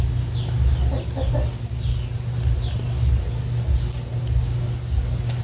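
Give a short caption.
Birds chirping in short falling calls again and again.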